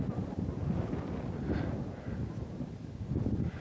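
Wind buffeting the camera microphone, an uneven low rush.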